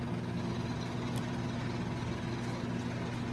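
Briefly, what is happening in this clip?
Steady low machine hum.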